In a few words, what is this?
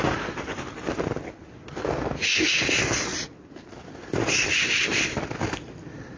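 footsteps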